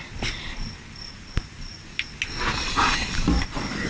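Crickets chirping in a high, pulsing trill, with a few sharp clicks and low knocks of handling noise.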